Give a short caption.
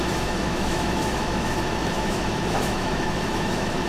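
A machine running steadily, a continuous low hum under an even rushing whir.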